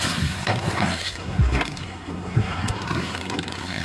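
Wind buffeting the microphone and water moving against a boat hull, with a few light knocks.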